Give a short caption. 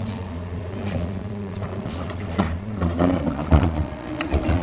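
Peterbilt Leach rear loader garbage truck working: the diesel engine idles.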